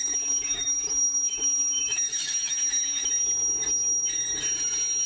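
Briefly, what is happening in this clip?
Loud, steady high-pitched steel squeal from a CIE 121 class diesel locomotive rolling onto a turntable.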